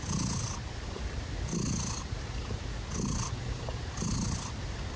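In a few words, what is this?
cat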